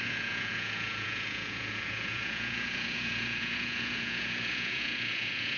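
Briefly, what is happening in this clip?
Land Rover Defender engine running steadily as it drives slowly through mud, a low hum under a steady high hiss.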